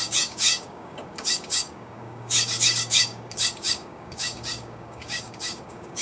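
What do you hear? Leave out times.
Steller's jays giving harsh, rasping calls in quick series of short notes, again and again.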